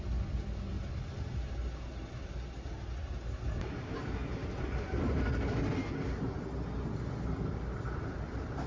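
Amtrak passenger train running at speed, heard from inside the coach: a steady low rumble of wheels and track that swells briefly about five and a half seconds in.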